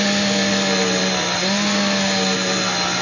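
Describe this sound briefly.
Electric countertop blender motor running steadily as it blends oregano leaves in coconut milk into a thick liquid.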